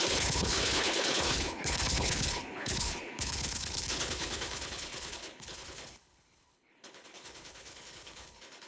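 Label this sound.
gunfire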